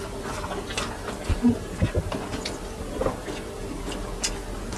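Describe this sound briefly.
Close-up eating sounds of grilled chicken and rice: scattered wet clicks and smacks of chewing, at an irregular pace, with a few louder ones.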